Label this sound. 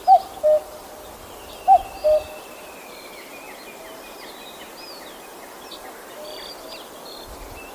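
cuckoo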